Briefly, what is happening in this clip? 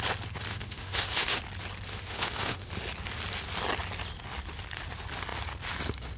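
Tissue paper and plastic bubble wrap crinkling and rustling as hands unwrap a wrapped candle.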